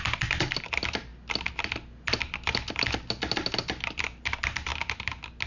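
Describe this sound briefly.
Typing on a Razer BlackWidow TE mechanical keyboard fitted with Razer doubleshot PBT keycaps.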